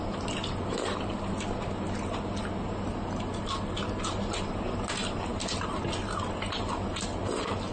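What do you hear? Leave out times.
Close-up eating sounds: chewing and biting of fried fish and soaked rice eaten by hand.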